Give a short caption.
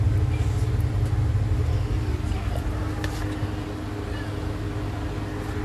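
A steady low rumble with a faint hum over it, like a running motor or fan, broken by a few sharp clicks.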